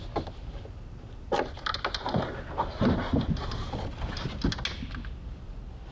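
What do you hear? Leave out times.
Felt carpet liner being pulled up and out of a Tesla Model X frunk's plastic tub.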